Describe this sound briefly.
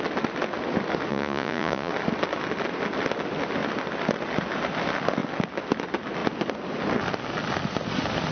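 Many fireworks going off at once all over a city: a dense, continuous crackle of overlapping pops and bangs with no pause.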